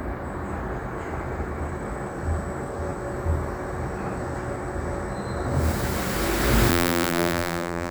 Soundscapes > Indoors
Sound of the lift doors opening. Recorded with the mobile phone.
door, opening